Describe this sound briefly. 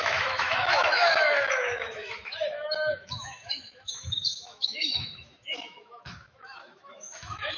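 Basketball bouncing on a hardwood gym floor during play, many short thuds throughout.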